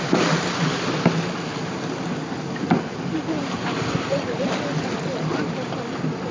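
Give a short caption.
Steady wash of wind and sea on an open boat at sea, with faint voices in the background and four sharp clicks or knocks spread through it.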